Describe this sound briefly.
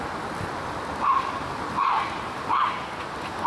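A Norfolk terrier barking.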